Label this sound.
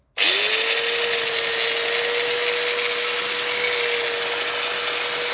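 angle grinder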